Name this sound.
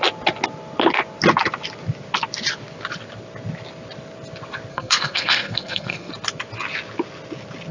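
plastic containers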